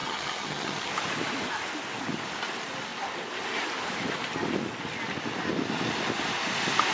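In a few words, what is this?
sea waves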